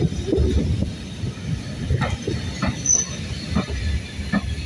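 Railway carriages rolling slowly past, their wheels rumbling on the track with a few irregular clicks, and a brief high wheel squeal about three seconds in. Wind buffets the microphone.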